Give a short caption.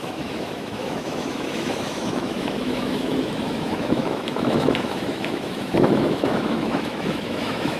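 Steady rushing noise of wind and ride noise from a camera on a moving bicycle.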